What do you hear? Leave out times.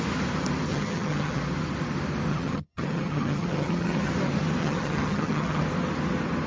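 Steady street traffic noise and low rumble picked up by a phone's microphone.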